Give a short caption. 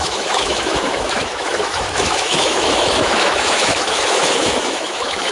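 Water flowing and splashing steadily as a continuous rushing hiss.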